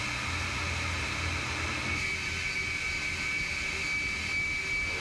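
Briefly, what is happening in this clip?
Pratt & Whitney F119-PW-100 afterburning turbofan running at high power with its afterburner lit.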